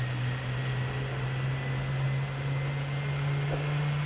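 Boeing 777-300ER airliner's GE90 jet engines running during pushback: a steady, loud low drone with a faint high whine, both rising slowly in pitch.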